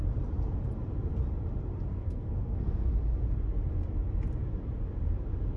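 Steady low rumble of a car driving along a road in moving traffic: engine and tyre noise heard from inside the car.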